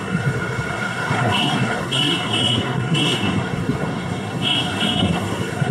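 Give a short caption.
Vehicle horns beeping in short, repeated high-pitched toots over steady road-traffic noise.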